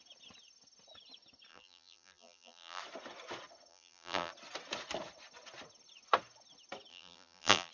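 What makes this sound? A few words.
chicken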